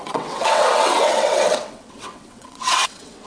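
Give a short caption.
Steel plastering trowel spreading and scraping filler across a plaster wall, in several strokes.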